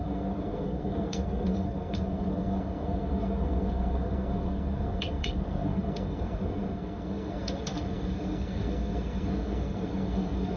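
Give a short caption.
Scattered sharp metal clinks as a hot steel bar and steel pins knock against a steel bending jig while the bar is bent, over a steady low machine hum.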